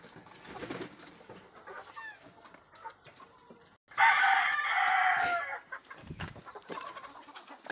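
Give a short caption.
A flock of free-range desi chickens clucking.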